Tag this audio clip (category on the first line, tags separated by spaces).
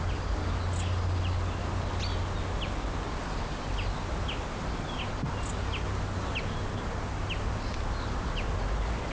Soundscapes > Nature
birds dogs europe field-recording nature rural slovakia